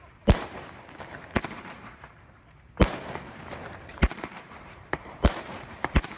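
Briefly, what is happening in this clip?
A consumer multi-shot aerial firework (a cake) firing shot after shot.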